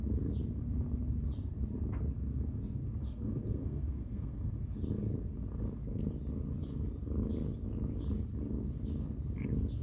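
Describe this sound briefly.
Domestic tabby cat purring steadily with her kittens, a continuous low rumble, with faint scattered soft clicks above it.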